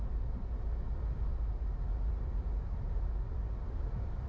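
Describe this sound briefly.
Steady low rumble of a car driving along a city street: engine and tyre noise with no distinct events.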